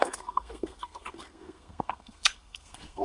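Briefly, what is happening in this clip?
Close-miked crunching and chewing of soft, fluffy cotton ice, with a metal spoon scooping and scraping in the bowl.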